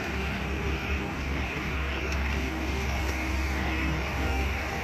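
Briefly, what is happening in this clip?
Doosan wheeled excavator's diesel engine running steadily as the machine works, digging and swinging its boom with the load in the bucket.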